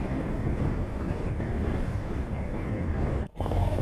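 Loud, steady rush of wind and road noise with a deep rumble from a vehicle travelling fast on a concrete highway. About three and a half seconds in it cuts off abruptly and gives way to a steadier, lower engine hum.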